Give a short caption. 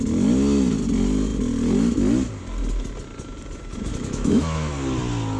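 Enduro motorcycle engine being ridden off-road, its revs rising and falling over and over as the throttle is worked, with scattered knocks and clattering from the bike.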